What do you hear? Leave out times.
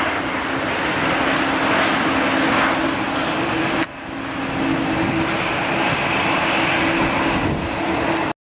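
Airliner engine noise.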